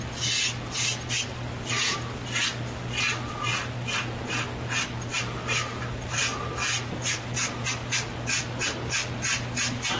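3D-printed injector razor with a Schick injector blade cutting stubble on the neck and chin in short, faint, scratchy strokes, about two to three a second, during the final reduction pass of a wet shave.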